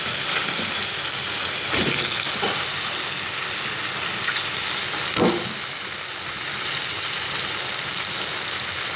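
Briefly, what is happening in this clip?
Minced beef and garlic sizzling in hot oil in a stainless steel pot, with a few sharp knocks against the pot as sliced carrots and potatoes are added and stirred in.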